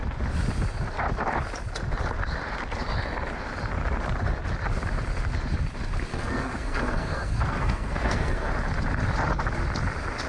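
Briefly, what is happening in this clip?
Mountain bike riding fast down dry dirt singletrack: wind rushing over the camera microphone and tyres rolling over dirt and leaves, with frequent short rattles and knocks as the bike goes over bumps.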